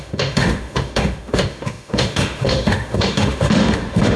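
Bench shop press being worked to press a new bearing into an ebike hub motor's side cover: a steady run of quick mechanical clicks and knocks, about four a second.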